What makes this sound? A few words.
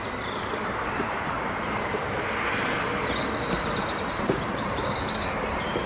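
train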